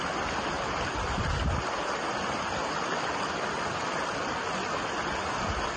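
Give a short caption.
Shallow stream rushing steadily over rocks in a broad, even splashing wash.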